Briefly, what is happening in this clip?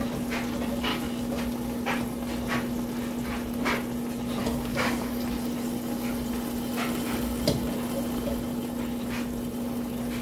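Kielbasa sausages sizzling in a covered pan under a glass lid.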